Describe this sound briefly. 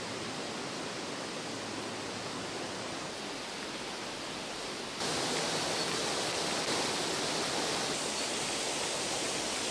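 Steady rushing of river water, an even hiss that gets louder and softer in abrupt steps several times.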